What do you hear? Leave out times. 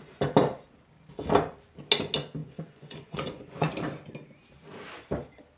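Spalted taraire being worked by hand with an abrasive tool, giving rubbing, rasping strokes on wood.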